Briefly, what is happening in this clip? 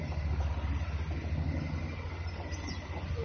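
Diesel engines of loaded Isuzu ten-wheel dump trucks running as the trucks drive across rough dirt, the engine sound swelling and easing.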